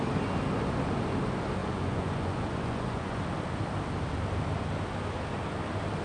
Wuquan Rd., Taichung City, Taiwan - Stream sound
Stream sound, Traffic Sound
Zoom H2n MS+XY